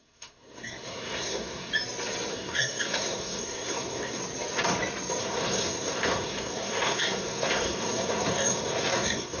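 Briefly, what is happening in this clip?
Hand-turned reamer cutting inside a rifle barrel: a continuous scraping with frequent high squeaks and ticks.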